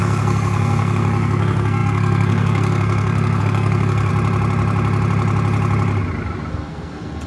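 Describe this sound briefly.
Nodwell tracked carrier's engine idling steadily.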